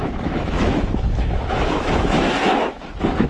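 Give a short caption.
Wind buffeting the camera microphone while a snowboard slides down a groomed slope, its edge scraping across the snow.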